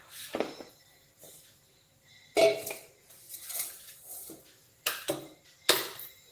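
A few separate knocks and clinks of kitchen bowls being handled: a stainless steel mixing bowl set down on a tabletop, then a plastic bowl knocked against it as margarine is tipped in.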